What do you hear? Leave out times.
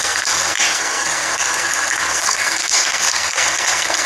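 Steady hiss and low electrical hum, with scattered light clicks and rattles.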